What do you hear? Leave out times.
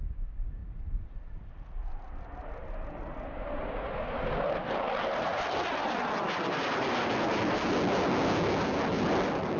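MiG-29 fighter jet's twin turbofan engines: a low, distant rumble for most of the time.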